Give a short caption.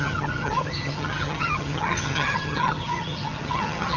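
Several very young puppies whimpering and whining together, a stream of short, overlapping squeaky cries that rise and fall in pitch.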